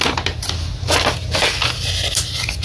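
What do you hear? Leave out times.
Origami paper being folded and creased by hand.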